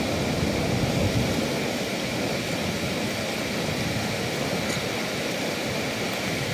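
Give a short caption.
Steady rushing noise of wind on the microphone and low surf along the shore.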